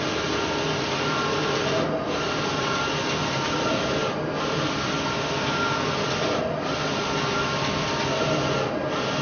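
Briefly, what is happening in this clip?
Roland wide-format printer printing sign film.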